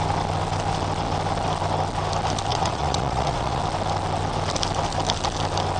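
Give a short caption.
Car cruising at highway speed, about 110 km/h, heard from inside the cabin: a steady low engine drone under even tyre and road noise, with a few faint ticks now and then.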